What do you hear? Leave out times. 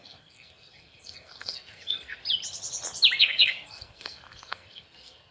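A small songbird singing.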